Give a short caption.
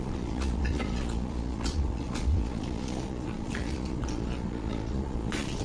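A paratha being torn apart by hand and chewed close to the microphone, with scattered soft crackles and mouth sounds over a low steady hum.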